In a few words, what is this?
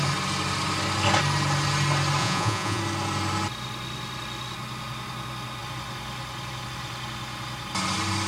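excavator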